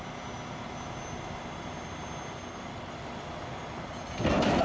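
Steady noise of heavy trucks running, with a faint high whine over it. A little over four seconds in, a sudden much louder burst of clattering noise cuts in.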